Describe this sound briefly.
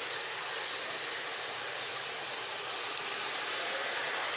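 Steady, high-pitched insect chorus with a fast, even pulse.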